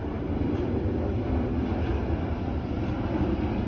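Steady low rumble of a jet airliner's engines on final approach to land.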